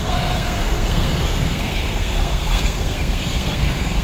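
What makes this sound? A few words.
ambience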